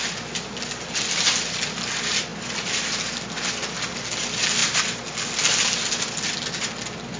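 Small plastic bags of diamond painting drills crinkling and rustling as they are handled and laid down, in short bursts about every second.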